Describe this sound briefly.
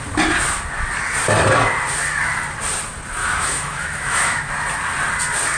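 Birds calling off and on.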